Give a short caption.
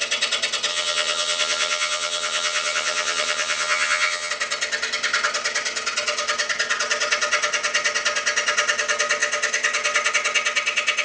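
Scroll saw with a fine number two blade running and cutting through polycarbonate sheet: a steady, fast mechanical chatter.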